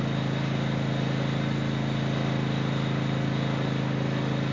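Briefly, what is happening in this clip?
John Deere Z515E zero-turn mower's 24-horsepower engine starting and settling into a steady run.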